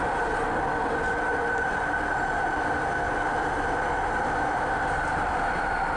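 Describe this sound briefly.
Inside a rapidKL ART Mark III (Bombardier Innovia Metro 300) linear-induction-motor train car as it runs, with a steady high whine.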